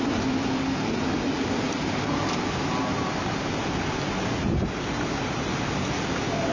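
Typhoon wind and rain, a loud steady noise, with one brief low thump about four and a half seconds in.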